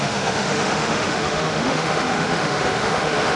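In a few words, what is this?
diesel locomotive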